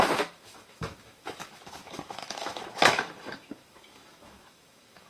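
Rustling and crinkling of a trading-card collection box's cardboard and plastic packaging being opened and handled. There are two louder crinkles, one at the start and one about two and a half seconds in, with light clicks and taps between them.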